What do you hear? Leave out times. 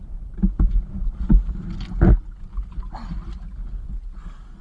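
Water sloshing and splashing in a plastic basin as hands work in it, with irregular knocks and thumps against the basin.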